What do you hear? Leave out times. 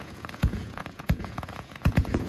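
66-shot consumer fireworks cake firing shot after shot.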